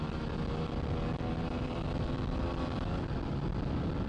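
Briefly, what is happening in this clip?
TVS Apache RTR 200 4V single-cylinder engine accelerating hard under full run-up.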